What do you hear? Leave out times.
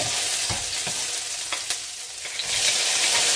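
Garlic, onion and diced tomato sizzling in hot oil in a frying pan, with scattered clicks and scrapes of a utensil stirring them.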